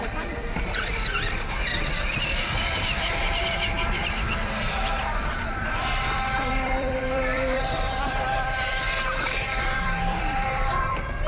Heping Park, Shanghai - walking in the park
Various performances in the park, shǒu gǔ, Binaural recording, Zoom H6+ Soundman OKM II